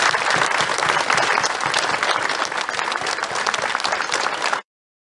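A small group of people applauding, a dense patter of hand claps that cuts off abruptly near the end.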